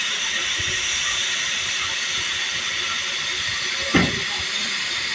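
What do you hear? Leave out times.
Steam locomotive No. 16440 standing with a steady hiss of escaping steam, its safety valves blowing off.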